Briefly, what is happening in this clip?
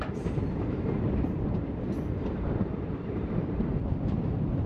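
Passenger express train running on the track, heard from an open coach window: a steady rumble of wheels on rail.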